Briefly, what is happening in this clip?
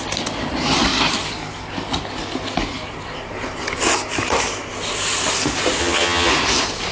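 Rustling and crinkling of a courier mailer bag being handled and pulled open, with a few sharp clicks and taps scattered through.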